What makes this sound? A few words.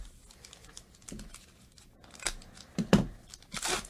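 card pack wrapper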